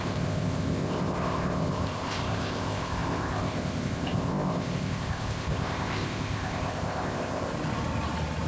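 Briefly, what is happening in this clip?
A steady, low engine drone with an even hum, unchanging in pitch and level.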